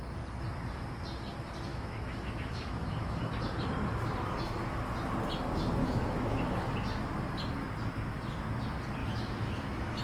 美農村, Beinan Township - Birdsong
Birdsong, Traffic Sound, Small village
Zoom H2n MS+ XY
7 September, ~07:00